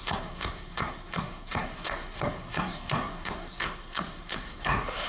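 Broad-bladed chef's knife chopping red peppers on a bamboo cutting board: quick, even strokes, about four to five a second, stopping about four and a half seconds in.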